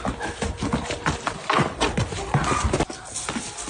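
Ostriches stepping and stamping on bare packed dirt while dancing: faint, irregular soft thuds, one louder a little before the middle.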